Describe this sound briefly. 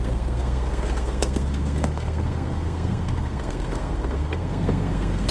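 Engine of a built off-road pickup running at low revs as it crawls up a rocky trail, the pitch shifting slightly as the throttle changes. Scattered sharp clicks and knocks come from rocks and gravel under the tyres.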